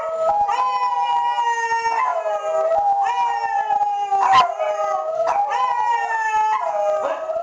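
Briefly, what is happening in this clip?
A pack of pet dogs, among them a Siberian husky and a beagle, howling together in overlapping howls that slide up and down in pitch, with a hound's shrill yelping mixed in. Under them runs a steady tone from the tornado siren test that they are howling along to.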